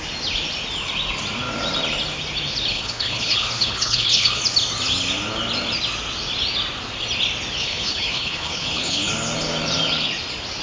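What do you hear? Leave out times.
Forest dawn chorus: many birds chirping and trilling at once in a dense, high-pitched, continuous wash.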